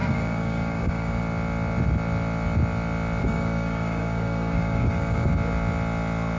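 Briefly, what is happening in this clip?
Small portable air compressor running steadily, a constant motor-and-pump hum.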